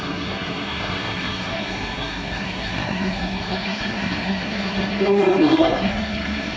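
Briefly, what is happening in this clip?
Diesel locomotive hauling a train of ore wagons, running steadily and growing louder as it approaches.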